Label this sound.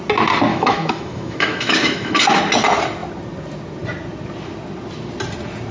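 pots and pans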